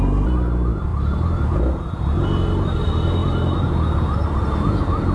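A fast yelping siren, its pitch rising and falling about three times a second without a break, over a heavy low rumble of road traffic.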